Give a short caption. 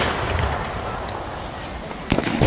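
Pyrotechnic ground charges going off as simulated artillery shell bursts.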